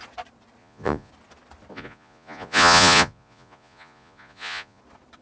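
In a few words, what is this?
impact driver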